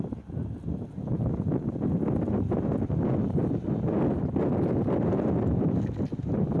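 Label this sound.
wind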